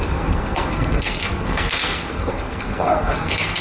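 A spice jar being handled and dried mixed herbs shaken into a bowl: scattered light clicks and short rustling shakes, with a dull knock near the end as the bowl is moved on the counter.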